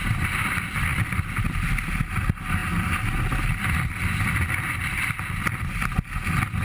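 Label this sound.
wind noise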